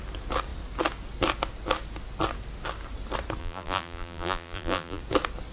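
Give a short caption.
Close-miked biting and crunching of a frozen slab of passion fruit pulp and seeds.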